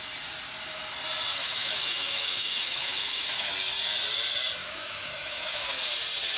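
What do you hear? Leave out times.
A power saw cutting.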